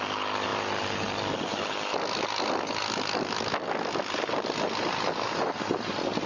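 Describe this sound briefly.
Vehicle engines running. First an ATV's engine.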